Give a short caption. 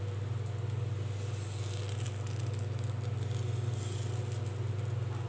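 A steady low hum, over which appam batter sizzles and crackles faintly as it cooks on a hot nonstick pan while the pan is swirled.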